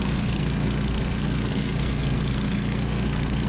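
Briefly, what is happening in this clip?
Small vehicle's engine running steadily while under way.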